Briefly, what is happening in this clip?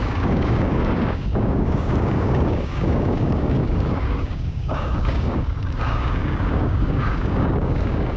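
Downhill mountain bike riding a rough, wet trail at speed: a steady rush of wind and tyre noise over wet dirt and rock, broken by frequent knocks and rattles of the bike over bumps.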